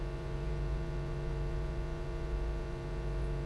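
Steady low electrical mains hum with a faint hiss, unchanging throughout; no other sound.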